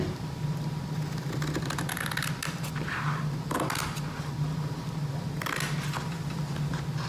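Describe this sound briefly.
Scissors cutting watercolor paper: a run of short snips and paper rustles.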